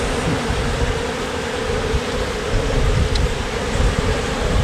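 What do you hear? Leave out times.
Africanized honeybee colony buzzing: a steady, even hum from many bees at once, with an uneven low rumble beneath it.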